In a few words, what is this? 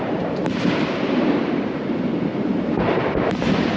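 fireworks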